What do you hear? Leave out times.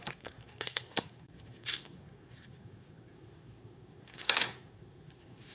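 Thin paper wrapper crinkling and tearing as it is unwrapped and crumpled by hand.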